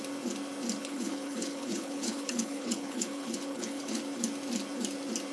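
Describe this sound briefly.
Homebuilt CoreXY 3D printer printing.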